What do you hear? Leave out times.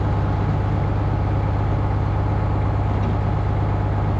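Farm tractor engine idling steadily close by, a constant low hum that does not change in pitch or level.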